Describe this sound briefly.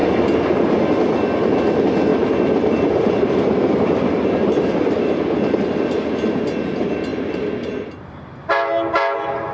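Amtrak diesel passenger trains passing at speed.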